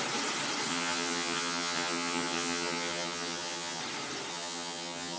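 Jewelry polishing machine running, giving a steady, even rushing hiss.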